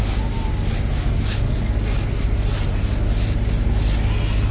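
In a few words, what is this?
insect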